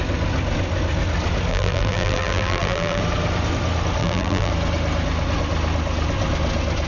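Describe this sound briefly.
UTB 445 tractor's three-cylinder diesel engine running steadily as the tractor drives along, heard from inside the cab. A fainter whine slowly rises and falls in pitch over the engine.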